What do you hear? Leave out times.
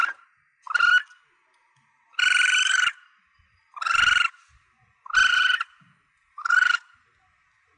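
Young Asian palm civet (musang pandan) calling over and over.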